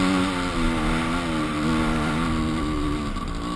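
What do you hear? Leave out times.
Dirt bike engine heard from a helmet camera, its pitch rising and falling as the throttle is worked over sand.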